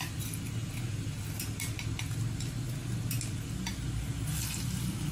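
Sliced shallots starting to fry in oil in a nonstick wok: scattered small pops and crackles over a steady low hum.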